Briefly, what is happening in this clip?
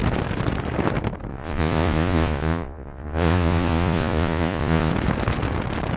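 Honda NC700 motorcycle on the move, mostly heard as heavy wind rushing over the helmet-mounted microphone, with the bike's running underneath.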